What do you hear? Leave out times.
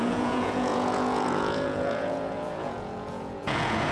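Cars launching and accelerating hard down a drag strip, their engines revving up in rising pitch and dropping back at each gear change. The sound changes abruptly several times, from one car's run to another's.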